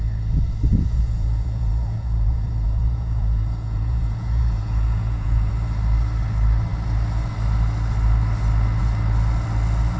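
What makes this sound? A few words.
tractor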